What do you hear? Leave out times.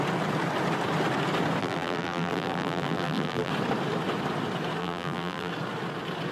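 Car wash running.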